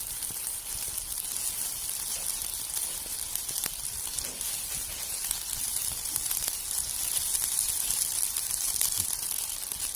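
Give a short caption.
Banana skipper caterpillars frying in oil in a black iron pan.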